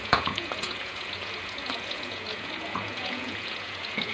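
Tofu frying in hot oil in a steel wok: a steady sizzle full of small crackles and pops. A sharp tap stands out about a third of a second in, and another near the end.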